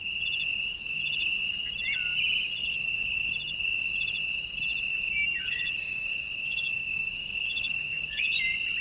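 Outdoor wildlife ambience: a steady high insect drone with repeated short chirps and a few falling bird notes. About eight and a half seconds in, a long howl rises and then holds steady.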